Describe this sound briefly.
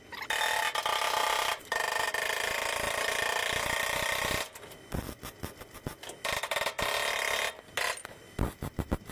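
MIG welder crackling as it welds a steel repair panel onto a car body.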